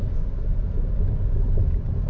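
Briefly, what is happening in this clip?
Low rumble of a Honda car driving slowly, heard from inside the cabin: engine and tyre noise, with scattered clicks and knocks.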